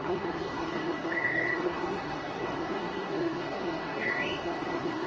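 African grey parrot giving two short whistles: a brief level note about one and a half seconds in, then a quick swooping whistle that dips and rises again near the end.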